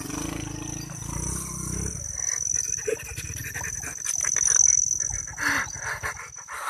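Small underbone motorcycle engine revving hard as the bike labours through deep mud, its exhaust note breaking into fast, uneven pulses. A steady high whine runs underneath.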